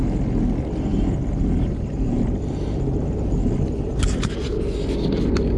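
Sea-Doo Fish Pro personal watercraft engine running at low speed, a steady low rumble. A run of sharp scraping clicks comes in over the last two seconds, and then the sound cuts off abruptly.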